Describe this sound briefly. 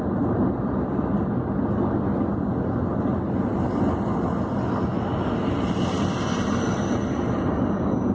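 Steady engine and road noise of a vehicle driving slowly on a muddy dirt track, heard from inside the cab.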